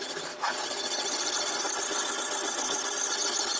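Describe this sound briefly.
Sharpening stone on the guide rod of a Toohr #2 knife sharpener being stroked along a chef's knife edge: a steady abrasive scraping.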